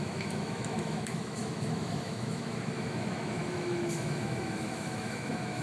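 SkyTrain car running and slowing into a station, heard from inside: a steady rumble and hum of wheels and drive, with a few faint ticks early on and a faint whine in the second half that steps down in pitch.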